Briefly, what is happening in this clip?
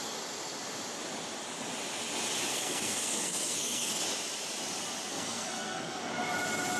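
First Great Western High Speed Train (Class 43 diesel power car and Mk3 coaches) running into a station platform.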